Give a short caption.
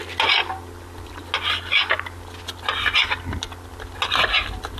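Irregular clattering and clinking in short bursts as a freshly caught fish and its tackle are handled aboard a fishing boat, over a faint steady low hum.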